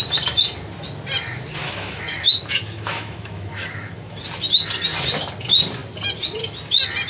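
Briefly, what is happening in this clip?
Small caged finches calling.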